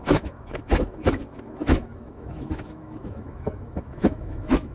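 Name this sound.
air conditioner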